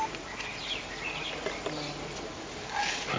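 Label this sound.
rhinoceros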